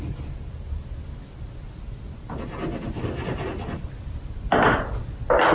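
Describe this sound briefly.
Art supplies being handled on a tabletop.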